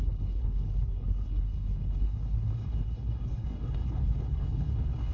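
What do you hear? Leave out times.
Car driving slowly on a town street: a steady low rumble of engine and road noise.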